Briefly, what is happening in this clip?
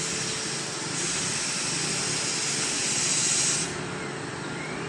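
WAP-7 electric locomotive approaching and drawing alongside.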